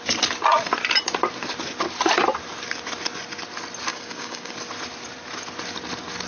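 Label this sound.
belt grinder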